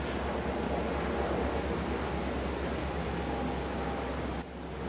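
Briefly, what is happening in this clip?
Steady rushing noise of a high-speed carbon-fibre catamaran ferry running close by, its KaMeWa waterjets churning a heavy wake, with some wind on the microphone.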